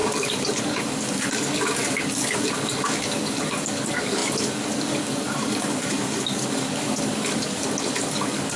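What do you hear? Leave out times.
Thin stream from a bathroom sink tap splashing onto cupped wet hands and a bathing lovebird, with many scattered small drips and splashes.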